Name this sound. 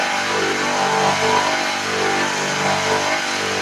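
vibrator motor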